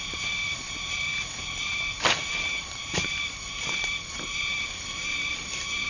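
Steady insect chorus of several shrill, unchanging tones, with footsteps in rubber boots crunching through dry grass and leaf litter, a few sharp rustles and knocks starting about one and a half seconds in.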